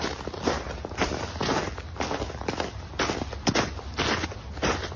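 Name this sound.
footsteps in snow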